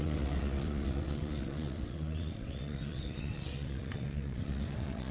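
A small bird chirping in a few quick runs of short falling notes, over a steady low outdoor rumble.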